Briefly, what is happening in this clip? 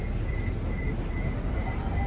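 Moscow Metro train running between stations, heard from inside the carriage: a steady rumble of wheels and running gear.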